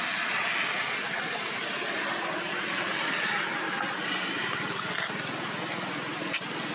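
Steady rushing outdoor background noise, with a few brief sharp clicks in the second half.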